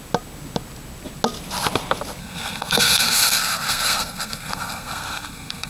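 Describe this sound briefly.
LEGO trains rolling past on plastic track, the wheels clicking over rail joints.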